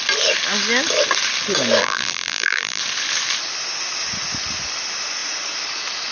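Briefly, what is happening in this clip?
Buff (buffalo) meat curry sizzling in hot oil in a pan while it is stirred, with frequent short scrapes and clicks of the spoon against the pan.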